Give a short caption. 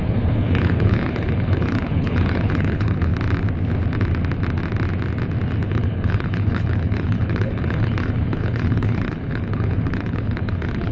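Cabin noise of an N700 series Shinkansen running at speed: a steady loud low rumble with rushing noise.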